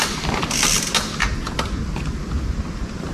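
Two mountain bikes rolling slowly over a dirt trail: scattered sharp clicks and ticks, with two brief crunching rustles about half a second and a second and a quarter in.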